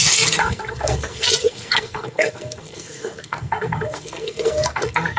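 Wooden spoon stirring yogurt and chicken in a clay handi: a brief hiss at the start, then soft, irregular clicks and scrapes of the spoon against the clay pot.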